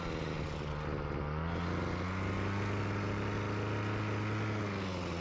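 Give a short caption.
Two-stroke engine of a gas-powered pole hedge trimmer (multi-tool) running, revved up and let back repeatedly as the throttle is worked.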